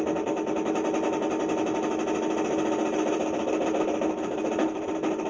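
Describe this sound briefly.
Lo-fi old recording of a drum solo: a drum kit played in a rapid, continuous roll of fast, even strokes, with the drums ringing under it.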